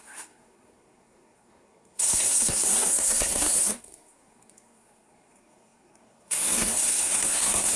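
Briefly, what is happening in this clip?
Electric arc welding in short tack welds.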